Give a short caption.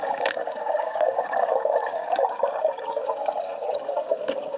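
Steady rushing, bubbling water of an aquarium tank's circulation, with scattered sharp clicks throughout.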